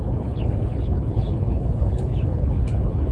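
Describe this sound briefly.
Outdoor background: a steady low rumble with faint, short bird chirps scattered through it and a few light clicks.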